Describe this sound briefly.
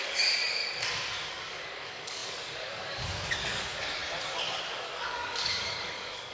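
Badminton doubles play in a large sports hall: sharp racket strikes on the shuttlecock and players' footwork on the court, with players' voices and hall chatter behind.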